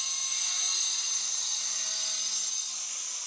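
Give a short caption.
Handheld electric tile cutter with a diamond saw blade cutting through a floor tile.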